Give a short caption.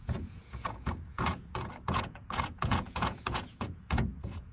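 Rapid, irregular clicking and knocking from handling and tightening the knob-handled clamp screws of a plastic bow-mount trolling-motor bracket on an aluminum boat's gunwale.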